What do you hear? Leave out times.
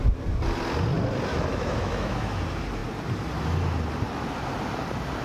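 Range Rover Sport SVR's 5.0-litre supercharged V8 through its aftermarket exhaust.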